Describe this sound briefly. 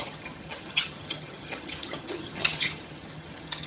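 A person chewing a mouthful of food close to the microphone.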